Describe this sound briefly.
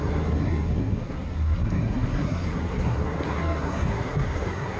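SNCF BB 67000-family diesel locomotive running light, its engine working hard under load as it passes beneath.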